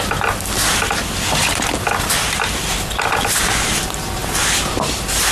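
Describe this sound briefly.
Rubber glove-type grooming brush stroked through a cat's fur: irregular soft rubbing, swishing strokes with a few small ticks.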